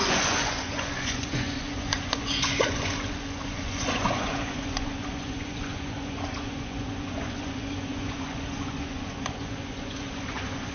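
Remote-control toy submarine's small electric motor running with a steady hum, over water lapping, with a few light clicks.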